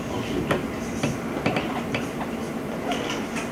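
Light, irregular clicks and taps, about eight of them spread over a few seconds, over a low steady room hum.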